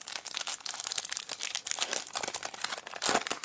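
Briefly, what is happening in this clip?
Foil Pokémon booster pack wrapper crinkling as it is torn open and the cards are pulled out.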